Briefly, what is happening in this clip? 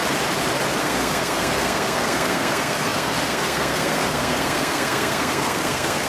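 Heavy thunderstorm rain pouring down: a loud, steady hiss of downpour that does not let up.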